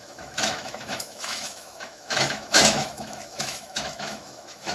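Spatula stirring pansit canton noodles cooking in broth in a stainless steel pot, with irregular scrapes and soft knocks against the pot's side.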